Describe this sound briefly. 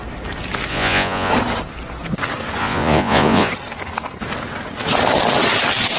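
A car tyre rolling slowly over small objects on asphalt and crushing them: soft clay, a plastic tube and a bead-filled ball, in a series of short clips with abrupt cuts.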